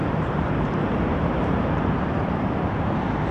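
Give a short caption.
City road traffic.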